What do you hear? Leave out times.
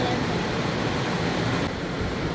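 Heavy rain falling steadily, a dense even hiss, with a faint voice in the background.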